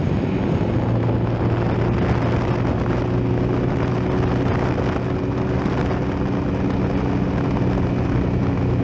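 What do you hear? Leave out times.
Triumph Tiger Explorer XRx's three-cylinder engine running while the motorcycle rides along, its pitch shifting in steps a few times, under steady wind rush on the helmet or bike-mounted camera's microphone.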